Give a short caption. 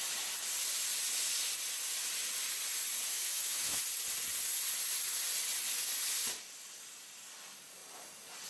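Everlast PowerPlasma 82i plasma cutter piercing 3/4-inch steel plate at 80 amps.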